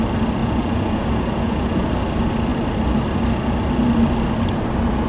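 Room tone of a quiet classroom: a steady low hum with no speech, and a faint click about four and a half seconds in.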